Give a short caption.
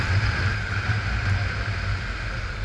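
Kart engine running at racing speed on a wet track, heard close up from the kart itself, with wind buffeting the microphone.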